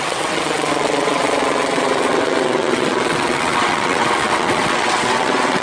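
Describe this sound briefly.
An aircraft passing overhead.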